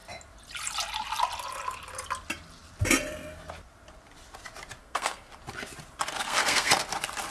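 Tea being made in glassware: a glass clink, then water poured into a glass mug, and a thump as something is set down on the table. Later, a long crinkling of the paper wrapper as a tea bag is unwrapped.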